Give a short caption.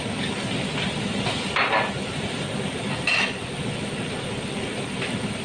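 Kitchen utensils clinking against a cooking pot over a steady hiss, as boiled chicken is lifted out to be shredded.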